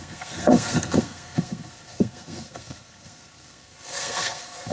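Wooden knocks and clatter of hand tools (a bow saw and an axe) being handled and hung on wooden pegs on a log wall, the loudest knock a little under a second in. A short rustle follows about four seconds in.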